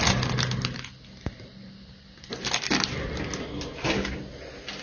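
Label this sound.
crinkling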